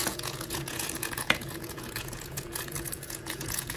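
Thin clear plastic wrapping crinkling and rustling as it is pulled off a small plastic miniature, with one sharper click about one and a half seconds in.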